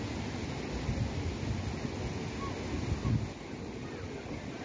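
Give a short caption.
Waterfall and stream water rushing over rocks: a steady, even rush of falling and tumbling water.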